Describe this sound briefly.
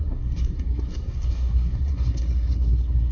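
Handling sounds at a hospital bed.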